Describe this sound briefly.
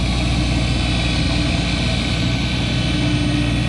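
Heavy diesel engines of a ten-wheel dump truck and a Caterpillar D4E crawler bulldozer running steadily.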